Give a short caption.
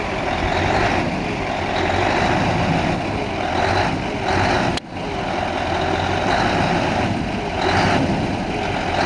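Scania R620's 16-litre V8 diesel engine running close by.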